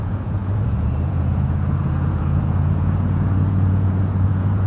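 Low, steady hum of a distant engine, growing slowly louder and then easing off near the end, over faint outdoor hiss.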